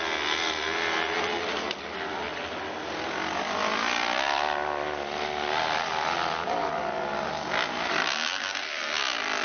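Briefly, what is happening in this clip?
Several 500 cc kart cross buggies racing, their high-revving motorcycle engines overlapping and rising and falling in pitch as the karts accelerate, brake and pass.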